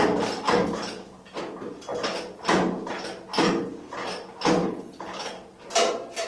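About a dozen hammer blows on steel, irregularly spaced at one to two a second, each ringing briefly with a metallic tone.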